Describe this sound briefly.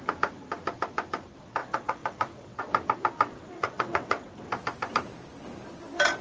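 A fork pricking raw puff-pastry rounds, its tines tapping through the dough onto a metal baking tray in quick runs of sharp clicks, one run per round with short pauses between. It is docking the pastry so that it will not puff up in the oven.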